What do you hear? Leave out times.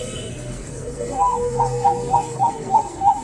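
Zebra dove (perkutut bangkok) singing.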